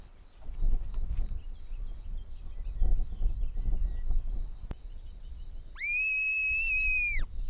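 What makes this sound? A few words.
fox whistle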